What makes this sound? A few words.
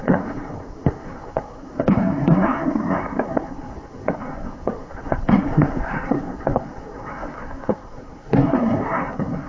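fireworks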